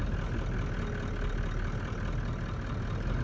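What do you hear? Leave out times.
Vehicle engine idling steadily, a low even hum heard from inside the vehicle.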